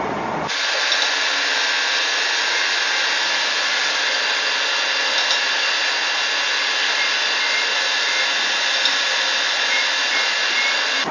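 Metal lathe turning a steel shaft under flood coolant, a longitudinal roughing cut: a steady, high-pitched cutting hiss with a few faint steady tones and three short, sharp clicks. It starts abruptly about half a second in, replacing the fuller noise of the lathe centre-drilling the bar end, and cuts off just before the end.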